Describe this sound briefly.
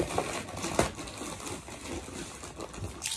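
Plastic mailer wrap and packing tape rustling and crinkling as a taped-up parcel is pulled open by hand.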